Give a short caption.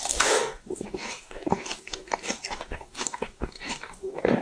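Biting and chewing a choux cream tart: the crisp pastry shell crunching, with a few louder crunching bites among continuous chewing.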